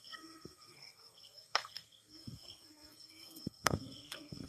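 Crickets chirring steadily in the background, broken by a few sharp clicks and knocks of wooden tongs handling grilled birds on a wire grill, the loudest about four seconds in.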